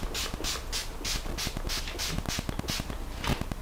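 Small finger-pump spray bottle of leather protector misting in quick repeated squirts, about three or four a second, each a short faint hiss.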